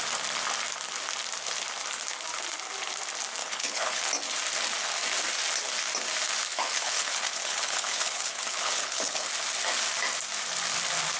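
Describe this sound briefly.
Onions, green chillies and garlic-ginger paste sizzling steadily in oil in a non-stick wok, growing a little louder.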